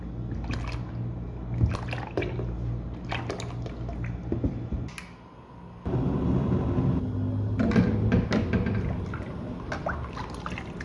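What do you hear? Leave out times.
Milk being stirred in a pan: liquid swishing with scattered light clicks of the utensil against the pan.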